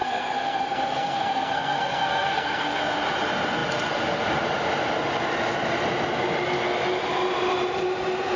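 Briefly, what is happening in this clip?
An electric commuter train pulling away and gathering speed, its traction motors giving off an inverter whine of several tones that slide in pitch, one falling and one rising.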